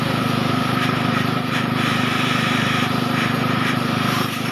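Air compressor running steadily: a low, even hum with a fast pulse.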